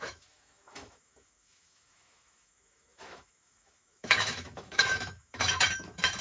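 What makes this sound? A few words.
stones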